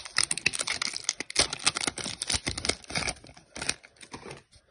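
Foil wrapper of a trading card pack being torn open and crinkled: a dense crackle that dies away about four and a half seconds in.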